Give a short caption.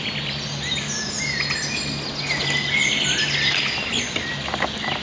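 Woodland birdsong: several birds singing overlapping chirps and trills, over a faint steady low hum.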